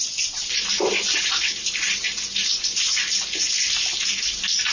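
Hot oil sizzling and crackling around deep-frying quail pieces, a dense run of short, irregular crackles over a steady fizz.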